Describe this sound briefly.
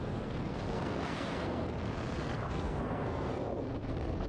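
Loud, steady roar of wind rushing over the camera microphone in skydiving freefall.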